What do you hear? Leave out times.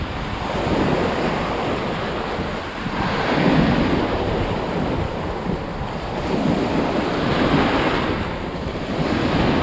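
Sea waves washing onto a shore.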